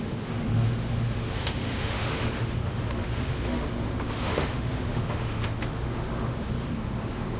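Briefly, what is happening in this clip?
A 1950s Otis black-button elevator setting off.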